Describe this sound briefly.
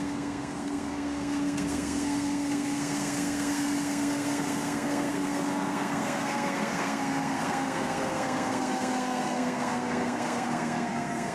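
Volvo B10BLE Wright Renown single-decker bus driving past with a loud, steady whine from its cooling fan over the diesel engine and road noise.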